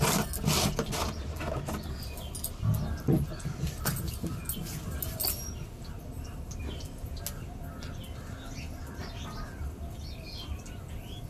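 Knocks and clunks of a large plastic oil jar being handled and put down beside a wood-fired stove, with a few more scattered knocks. It then goes quiet except for faint chirping of small birds.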